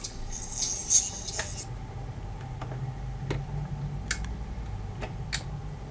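Automatic record changer running its stop cycle: faint groove noise cuts off about one and a half seconds in as the stylus lifts off the record, then the mechanism hums low while the tonearm swings back to its rest, with scattered light clicks from the gears and arm.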